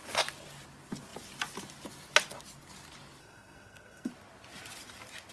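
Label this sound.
bag handling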